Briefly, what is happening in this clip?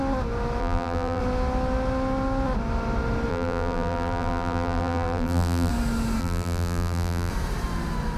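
Rotrex-supercharged Lotus Exige engine heard from inside the cabin at speed, revving up through the gears with a sharp drop in pitch at each upshift.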